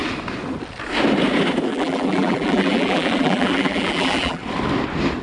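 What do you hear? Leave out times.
Wind rushing over an action camera's microphone together with the steady hiss and scrape of edges sliding down packed, groomed snow.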